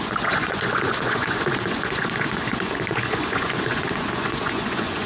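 Liquid boiling in a cooking pot: a dense, uneven bubbling and popping. A short high peep sounds just after the start.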